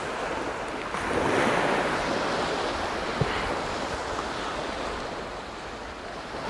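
Sea waves washing on the shore, swelling twice, with some wind on the microphone and a single small click about three seconds in.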